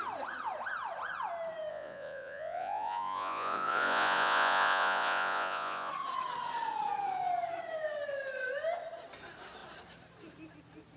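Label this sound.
ambulance siren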